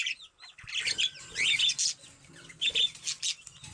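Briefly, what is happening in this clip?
A group of budgerigars chattering and warbling continuously, with bursts of wing-fluttering as they bathe in a bowl of water.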